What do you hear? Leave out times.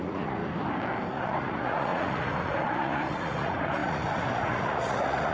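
Loud, steady jet noise from a Sukhoi Su-27 fighter's twin AL-31F turbofan engines as it flies its display.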